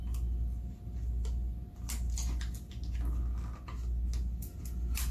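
Crisp ticks and crackles of transfer tape being worked and peeled off rub-on paper letters, loudest about two seconds in and again near the end. Under them runs a low hum that swells about once a second.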